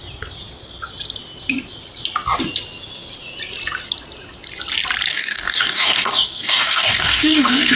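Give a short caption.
Water splashing and being poured by hand into a plastic tub of water.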